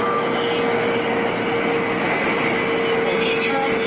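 Steady running noise inside a Taiwan High Speed Rail 700T train cabin at speed: an even rushing noise with a constant steady hum.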